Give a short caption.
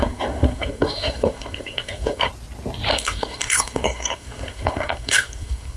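Close-miked chewing of soft mugwort castella spread with gold kiwi jam: irregular wet mouth clicks and smacks.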